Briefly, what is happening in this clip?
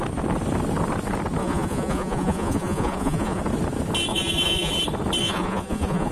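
Bajaj Pulsar RS200's single-cylinder engine running steadily under way, with wind on the microphone.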